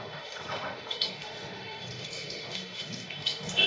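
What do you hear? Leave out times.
Oil sizzling with scattered pops and crackles around a coconut fritter frying in a steel wok.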